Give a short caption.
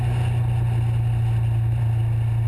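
2013 Honda CBR500R's parallel-twin engine through a Two Brothers aftermarket exhaust, running at a steady road cruise.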